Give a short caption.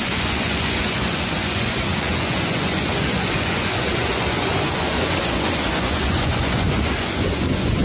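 Istobal M'NEX 22 rollover car wash at work: a steady rush of water spray and spinning wash brushes scrubbing a car.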